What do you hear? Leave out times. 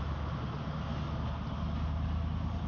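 Diesel engine of a Class 43 High Speed Train power car running under power as the train departs, a deep steady drone and rumble that slowly fades as it moves away.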